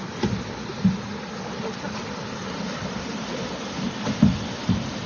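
Steady rush of shallow water pouring over a concrete weir, with a few low splashing thuds of boots wading through it, the loudest a little after halfway.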